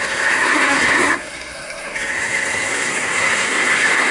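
Turning tool cutting into a spinning mahogany finial on a wood lathe: a steady scraping cut for about a second and a half, a short break, then a second, steadier cut.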